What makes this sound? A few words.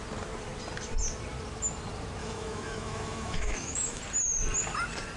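insect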